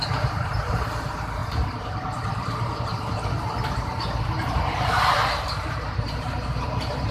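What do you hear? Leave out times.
Engine and road noise heard inside a moving vehicle on a highway.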